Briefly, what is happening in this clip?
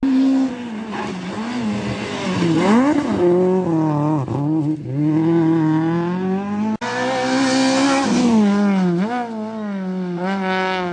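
Rally cars driving a tarmac stage at speed: engines revving hard and dropping repeatedly through gear changes and braking, in several separate passes cut together.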